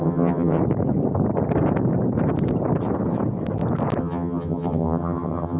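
Wind buffeting the microphone at the seashore: a steady rushing noise, with faint scattered clicks.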